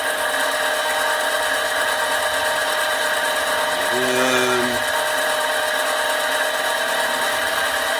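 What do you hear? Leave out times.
Harbor Freight mini lathe's variable-speed spindle motor and gear drive whining as the chuck is brought up slowly from a standstill to about 600 rpm, the sound growing louder and rising in pitch as it speeds up.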